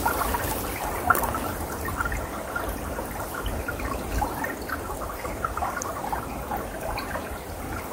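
Shallow stream trickling faintly over pebbles and rocks, a steady hiss of flowing water with a constant patter of small gurgles and drips.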